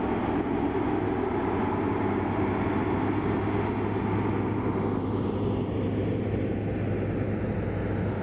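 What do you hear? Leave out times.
Diesel engine of a single-drum road roller running steadily while it works over a gravel road base, with passing traffic mixed in.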